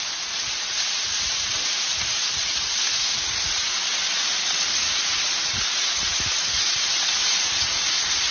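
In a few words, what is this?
frying meat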